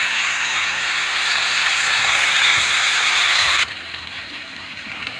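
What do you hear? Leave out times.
Sliced green and red peppers sizzling steadily in a frying pan with very little oil over a wood fire.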